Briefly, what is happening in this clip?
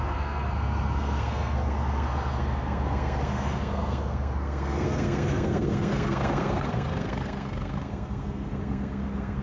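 A TRAX light-rail train running, heard from inside the car: a steady low motor hum over rumbling wheel and rail noise.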